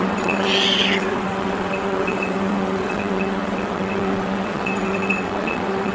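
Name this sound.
cat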